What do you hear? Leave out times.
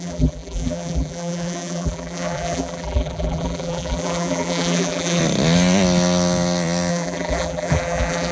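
Toyan four-stroke model engine in an RC truck, running and revving up and down with the throttle as the truck drives.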